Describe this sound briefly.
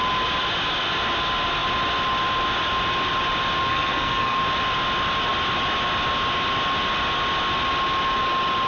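Jet engine on a thrust test stand being throttled down, its roar fading and its whine falling in pitch.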